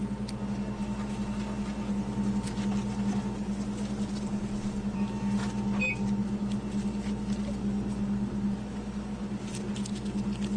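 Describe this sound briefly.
Steady low mechanical hum with a faint higher tone above it, and a few light clicks scattered through.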